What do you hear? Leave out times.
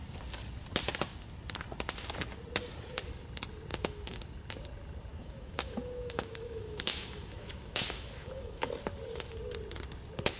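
Small wood campfire crackling, with irregular sharp pops and snaps, a few of them loud.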